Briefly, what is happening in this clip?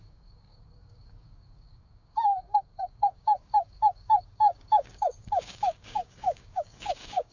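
A woman's voice imitating an animal call.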